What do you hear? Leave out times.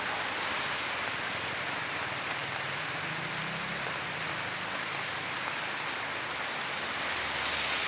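Swollen, fast-flowing floodwater rushing and churning down a concrete urban channel in heavy rain, a loud, steady rush. A low engine hum from passing traffic rises and fades now and then.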